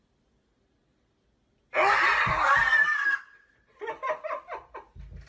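A woman's sudden loud scream of fright about two seconds in, lasting over a second, then laughter in short bursts.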